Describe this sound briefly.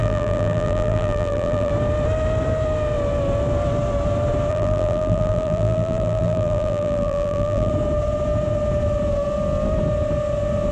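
T-Motor Velox 1950 kV motors spinning Ethix P3 propellers on a 6S FPV quadcopter, a continuous whine whose pitch dips and rises as the throttle changes, over a rushing noise, heard through the quad's onboard GoPro.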